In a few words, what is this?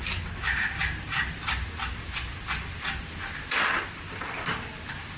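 ratchet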